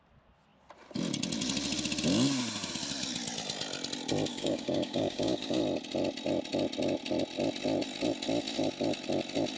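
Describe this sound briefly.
STIHL MS231 C-BE two-stroke chainsaw being started.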